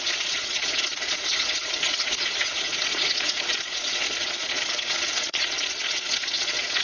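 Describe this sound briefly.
Chicken pieces frying in hot oil: a dense, steady crackling sizzle.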